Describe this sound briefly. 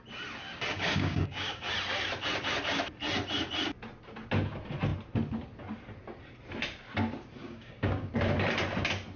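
Drawer runners and drawer fronts being fitted into an IKEA kitchen cabinet: many separate knocks and clicks of wooden panels and metal rails, with scraping and rubbing between them.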